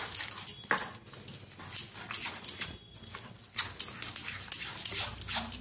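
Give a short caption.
A metal spoon scraping and clinking against a stainless steel bowl in quick, irregular strokes, stirring gram flour (besan) and water into a thick pakora batter.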